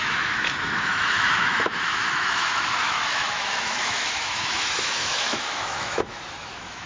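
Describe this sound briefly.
Cars passing on a wet road, their tyre hiss swelling and fading.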